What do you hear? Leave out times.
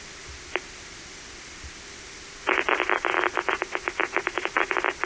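Spikes of a single rat hippocampal place cell played through an audio monitor as pops.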